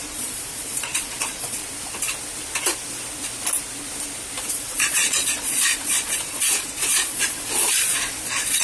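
Small metal hand tool clicking, clinking and scraping against the bolts and brackets of a gaming chair during assembly. The clicks are scattered at first, then come thick and louder over the second half.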